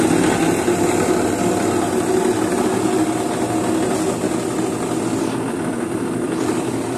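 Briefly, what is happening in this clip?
Palm sugar grinding machine running steadily, a motor hum with a mechanical whir.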